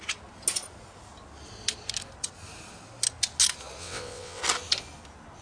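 Irregular metallic clinks and clicks, about a dozen, of wrenches and sockets being handled and a wrench being fitted to a front brake caliper's mounting bolt. One clink about four seconds in rings briefly.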